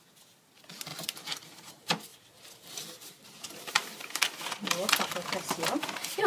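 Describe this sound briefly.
A paper-and-plastic autoclave sterilization pouch rustling and crinkling as steel manicure nippers are laid into it by gloved hands.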